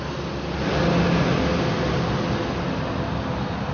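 Road traffic noise, with a motor vehicle going past that swells about a second in and then slowly fades.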